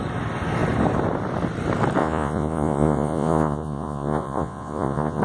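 Wind buffeting the microphone of a moving two-wheeler, with the engine's running drone underneath; a steady, gusty rush throughout.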